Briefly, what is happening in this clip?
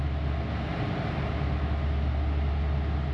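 Flood-control pumping station pumps running under load, a steady low drone with a rush of moving water, as floodwater is pumped out through the discharge pipes.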